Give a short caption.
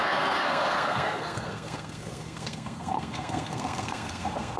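Ride noise from a moving Bajaj Maxima Z three-wheeler on a rough, potholed road.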